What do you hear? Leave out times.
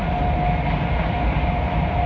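Passenger train running at speed, heard from inside the carriage.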